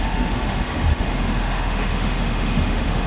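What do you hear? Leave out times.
Isuzu FTR hook-lift truck's diesel engine running under load, with a high whine that rises and falls as the hook arm works.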